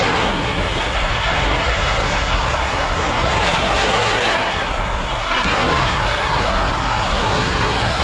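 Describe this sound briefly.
Black Sea surf breaking on a beach in strong wind, with wind buffeting the microphone in a low rumble.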